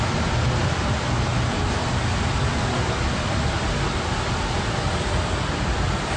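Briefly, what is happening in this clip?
Steady rushing air noise with a low rumble underneath, unchanging throughout, as from a fan running.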